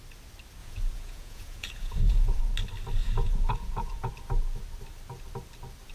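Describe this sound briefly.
Fishing reel being cranked on a kayak: a couple of sharp clicks.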